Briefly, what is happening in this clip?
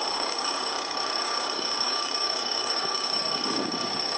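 Level-crossing warning bell ringing steadily and continuously: the crossing signal announcing an approaching train.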